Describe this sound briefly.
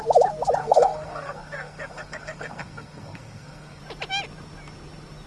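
Lesser prairie chickens calling on a lek: males giving their display calls in short bursts of rapid, stuttering pulses, mixed with higher clucking notes.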